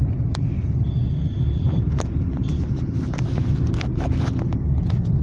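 Steady low rumble of a car driving, heard from inside the cabin, with a scatter of short clicks and scrapes from about two to five seconds in.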